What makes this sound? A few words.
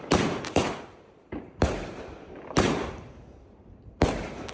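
firework battery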